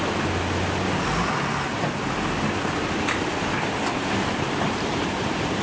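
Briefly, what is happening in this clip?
Steady rush of a muddy flood torrent, with vehicle and excavator engines running under it.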